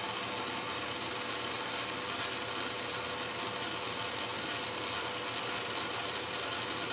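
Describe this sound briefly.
KitchenAid stand mixer running steadily at low speed, its motor humming and the wire whisk beating egg whites, while hot sugar syrup is streamed in for Italian meringue.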